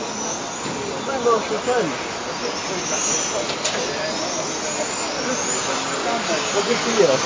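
High whine of several 1/10-scale electric RC touring cars' 17.5-turn brushless motors, rising in pitch as the cars accelerate along the track, over background voices.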